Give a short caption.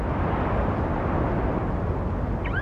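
Busy city avenue traffic: a steady rumble of engines and tyres.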